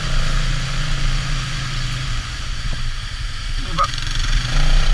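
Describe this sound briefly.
ATV (quad) engine running steadily as it rides along a rough dirt trail, a low drone throughout.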